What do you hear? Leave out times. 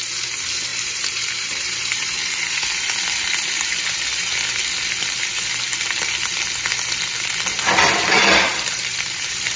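Diced hot dog sizzling in hot oil in a nonstick frying pan.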